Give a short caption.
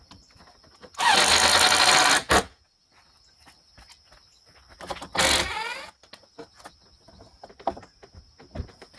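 Cordless drill driving screws into wooden framing.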